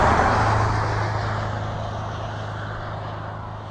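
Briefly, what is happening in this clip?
A road vehicle driving past.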